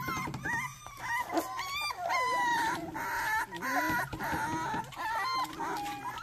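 Several three-and-a-half-week-old Rottweiler puppies whining and squealing together in short, overlapping high cries that bend up and down in pitch.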